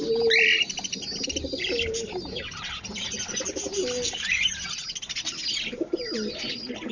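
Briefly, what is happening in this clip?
A flock of budgerigars chattering, with many short, high chirps and warbles.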